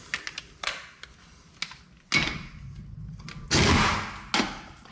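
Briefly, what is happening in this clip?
Lug nuts clinking as they are threaded onto a car wheel by hand.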